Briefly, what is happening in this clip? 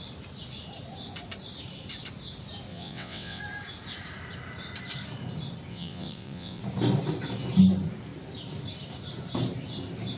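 A cat lapping milk from a plastic cup.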